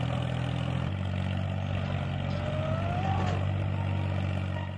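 Tractor engine running steadily, its low note shifting slightly about a second in. Just before the end a loud groan cuts in.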